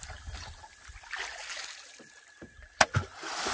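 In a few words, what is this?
oar strokes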